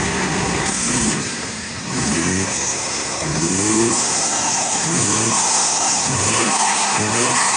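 Turbo-diesel engine of a parked Mercedes 1318 bus, its turbocharger fitted with a 'pente' modification so that it whistles, idling for about a second and then revved in repeated short blips about once a second. Each blip brings a high turbo whistle that falls in pitch as the revs drop: the turbo 'singing' while the bus stands still.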